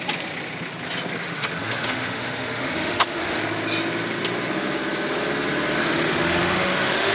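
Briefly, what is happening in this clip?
Old truck's engine running as it drives, heard from inside the cab. The engine note rises and drops several times.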